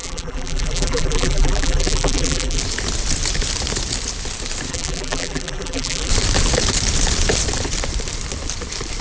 Unnamed Road, Tbilisi, Georgia - Evening at Lisi Lake
Late evening at Lisi Lake far from noises of Tbilisi. Path around the lake is the favorite place of local people for walking, jogging and cycling. Passerby tells about unhappy love and freedom, warm wind rustles dry leaves, bicycle passes, crickets chirping.